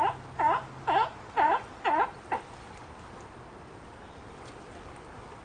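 A sea lion calling six times in a quick series, about half a second apart. Each bark dips and rises in pitch. The barks stop a little over two seconds in.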